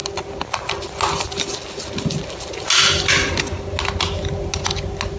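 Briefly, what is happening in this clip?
A small screwdriver working the tiny screws out of a manual micropipette's plastic head gives scattered light clicks and ticks of metal on screw and plastic.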